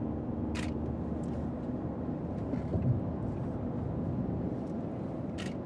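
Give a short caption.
Steady road and engine rumble inside a moving car's cabin.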